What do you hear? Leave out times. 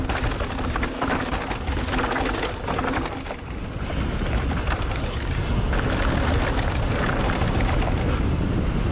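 Wind rushing over an action camera's microphone while a 2021 YT Decoy electric mountain bike rides a rough trail. A steady loud noise is broken by many small knocks and rattles from the tyres and frame.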